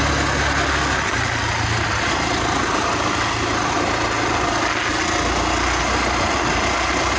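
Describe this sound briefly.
Honda XR250R's single-cylinder four-stroke engine running as the bike is ridden along a dirt track.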